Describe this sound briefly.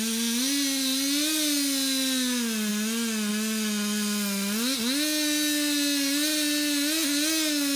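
Two-stroke chainsaw running under load, its pitch rising and dipping as the operator works the throttle through the cut.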